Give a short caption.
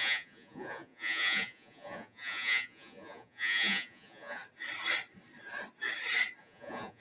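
A woman breathing forcefully in and out through the nose in time with Kundalini yoga spinal flexes, one breath stroke each way as the spine rocks forward and back.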